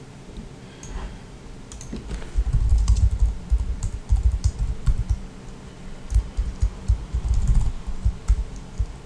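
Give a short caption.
Typing on a computer keyboard.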